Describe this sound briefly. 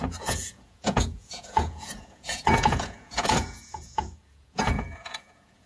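Irregular clicks, knocks and scrapes of hands handling the metal changer arm and white plastic gear inside an opened record player.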